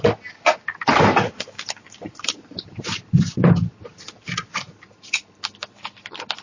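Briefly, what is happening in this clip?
Scattered clicks, taps and brief crinkles of sealed trading-card packs and their display box being handled, with a foil pack being cut open with scissors.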